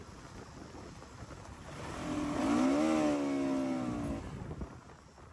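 Motorcycle on the move, with wind rushing over the rider's microphone. About one and a half seconds in, a pitched sound rises and then holds for a second or two before fading.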